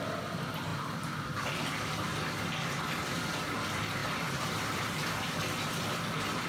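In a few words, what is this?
running water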